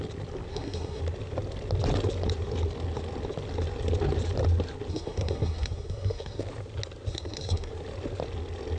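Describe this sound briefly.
Mountain bike ridden over gravel and dirt tracks, heard through an action camera's microphone: wind buffeting the microphone and tyre rumble, with many sharp knocks and rattles from bumps.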